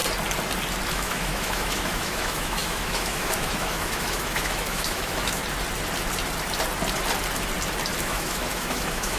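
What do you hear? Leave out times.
Steady rain falling, with many separate drops clicking sharply on a hard surface over an even hiss.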